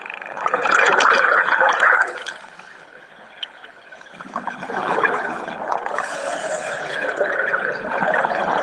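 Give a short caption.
Scuba diver's regulator underwater.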